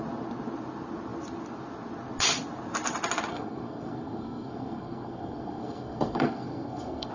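A sharp snap about two seconds in as a plexiglass watch crystal pops out of its case under thumb pressure, then a short rattle of small clicks as it drops onto the work mat. Two softer clicks follow near the end.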